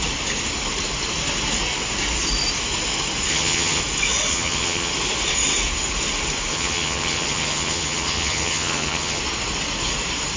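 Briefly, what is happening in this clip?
A train of open coal wagons rolling past on station tracks: steady running noise of steel wheels on the rails.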